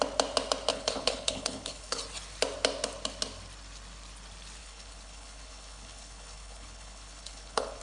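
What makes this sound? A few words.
tongs in wok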